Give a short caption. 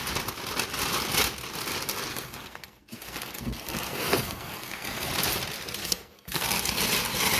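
Crumpled brown kraft packing paper rustling and crinkling as a hand digs through it, in long stretches broken by a few short pauses.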